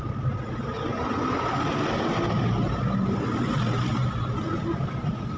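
Motor vehicle passing by, its engine noise swelling to a peak about one and a half seconds in and then fading.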